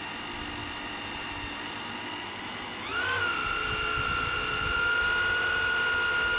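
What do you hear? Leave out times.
Small motor of a model fireboat whining as it drives the boat.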